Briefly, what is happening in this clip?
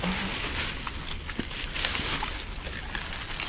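Dogs shuffling about on dry leaf litter.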